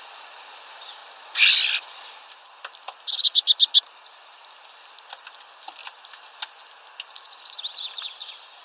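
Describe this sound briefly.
Songbirds at a feeder: scattered short chirps and calls.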